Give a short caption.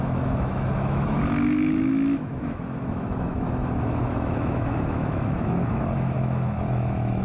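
KTM SMC R supermoto's single-cylinder engine pulling hard, mixed with wind noise.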